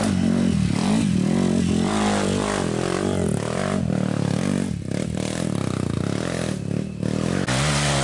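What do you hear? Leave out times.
Enduro dirt bikes revving hard on a dirt trail, engine pitch rising and falling again and again as riders accelerate and shift through the gears. Riders pass one after another, and the sound breaks off abruptly a few times between passes.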